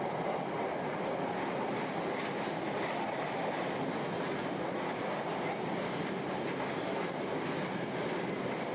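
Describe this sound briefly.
Passenger train running through a tunnel, heard from inside the carriage: a steady, loud, unbroken noise of wheels on the rails.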